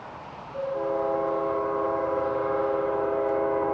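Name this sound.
train horn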